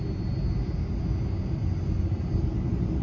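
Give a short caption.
Boeing 757-300 jet engines at takeoff power, heard from inside the cabin during the takeoff roll. A steady low rumble of engines and wheels on the runway grows slowly louder, with a faint higher whine above it.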